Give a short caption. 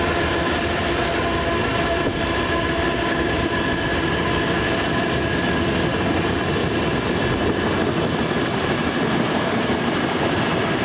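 A train rolling past on the tracks below, a steady rumble of wheels on rails with a few thin, steady, high tones running over it.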